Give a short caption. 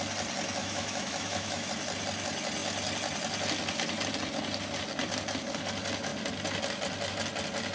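Belt-driven No. 32 meat grinder running, a steady, evenly pulsing mechanical hum from its spinning pulley and auger.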